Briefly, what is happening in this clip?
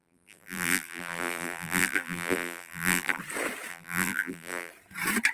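Water and mud splashing in a shallow pond.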